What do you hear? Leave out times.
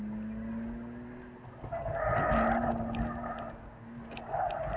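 BMW E46 325xi Touring's 2.5-litre inline-six engine accelerating.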